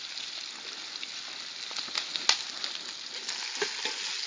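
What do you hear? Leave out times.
Chopped shallots sizzling in hot coconut oil in a metal pot, stirred with a wooden spatula that scrapes and knocks against the pot.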